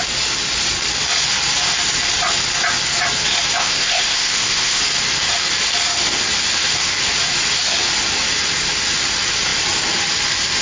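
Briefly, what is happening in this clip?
Sausage sizzling as it browns in a cast iron skillet, with a metal spoon scraping and clicking against the pan as the meat is broken into small crumbles.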